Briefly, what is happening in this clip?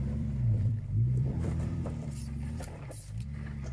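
Range Rover P38 engine running under load as the 4x4 crawls up over rocks.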